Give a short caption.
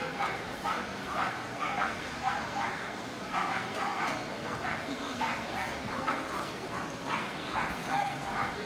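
Dogs barking, short barks repeated many times over a background of crowd chatter.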